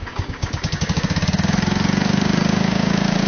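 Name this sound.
motorcycle engine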